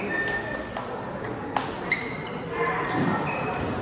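Table tennis balls being struck and bouncing on nearby tables in a large hall: scattered sharp clicks, several followed by short high pings, the loudest just under two seconds in and again a moment later, over faint background voices.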